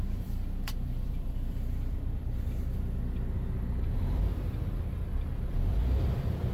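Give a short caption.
MAN TGX 26.640's straight-six diesel idling.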